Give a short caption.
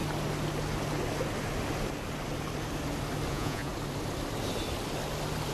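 Shallow stream rushing and splashing over rocks and small falls, a steady, loud rush of water.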